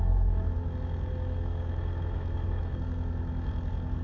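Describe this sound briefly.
1975 Ford Escort Mk2's Cosworth BDA four-cylinder engine idling steadily with the car standing still, heard from inside the bare rally cabin.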